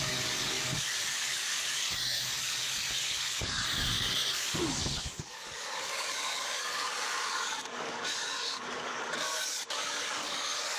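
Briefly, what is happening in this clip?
A band saw running and cutting a small aluminium block, with a steady hum.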